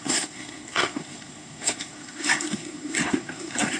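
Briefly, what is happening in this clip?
Thick white cake batter slime, stiffened with baby powder, squeezed and kneaded by hand, giving irregular squelching clicks and pops.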